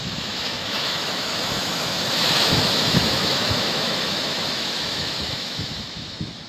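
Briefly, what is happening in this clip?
Ocean surf breaking on a sandy beach.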